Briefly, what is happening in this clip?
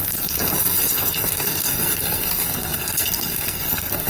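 Beaten eggs frying in olive oil in a non-stick pan.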